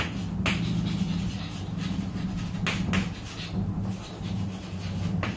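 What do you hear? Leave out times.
Chalk writing on a chalkboard: irregular sharp taps and short scratchy strokes as a sentence is written out word by word.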